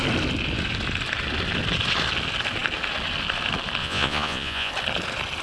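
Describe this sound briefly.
Mountain bike tyres rolling over a gravel path, a constant crunching crackle with many small stone clicks.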